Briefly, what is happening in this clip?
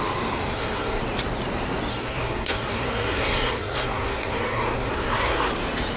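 Insects calling in one steady high-pitched note over a quicker pulsing chirp a little lower. A few short knocks and rustles break in close by.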